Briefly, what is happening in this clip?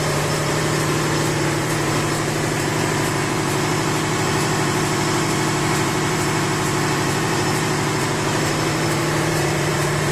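Steady, loud drone of running machinery in a ship's engine room, with a constant low hum and no change throughout.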